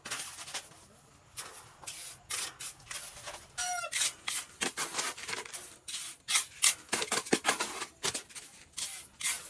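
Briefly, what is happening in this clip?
Steel trowel scraping and slapping wet cement mortar onto the top of a concrete block wall, in many short strokes.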